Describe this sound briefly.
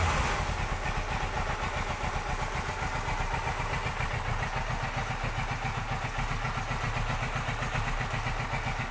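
2007 Suzuki GS500F's parallel-twin engine, just started and running cold.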